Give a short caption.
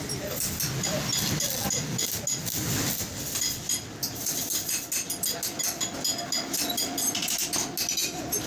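Electric arc welding on steel channel: an irregular crackle and sputter from the arc as the corners of the frame are tack-welded.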